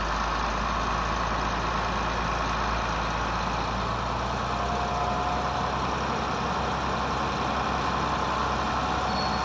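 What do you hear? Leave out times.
Diesel engine of a heavy earthmoving machine running steadily under work.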